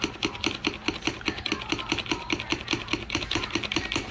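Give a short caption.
Klim Chroma wireless keyboard being typed on quickly.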